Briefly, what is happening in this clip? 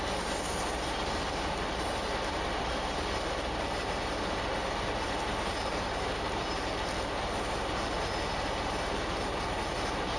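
Jeep Wrangler JK Unlimited engine idling steadily with the vehicle at a standstill.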